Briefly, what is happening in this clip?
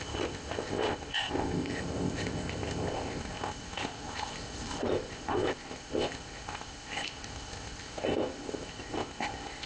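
Close-up eating sounds from a clip-on microphone: a woman chewing rice and jengkol by hand, with wet mouth clicks.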